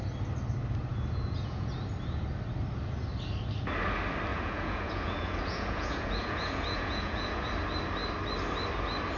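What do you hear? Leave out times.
Outdoor harbour ambience: a steady low distant rumble with small birds chirping.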